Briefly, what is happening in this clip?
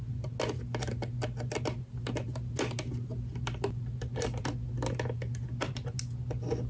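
A precision screwdriver turning a small screw out of a hollow plastic toy's battery cover: irregular sharp clicks and ticks of the bit in the screw head and of fingers handling the plastic case. A steady low hum runs underneath.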